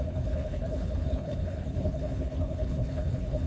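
Boat motor running steadily: a low rumble with a constant hum over it.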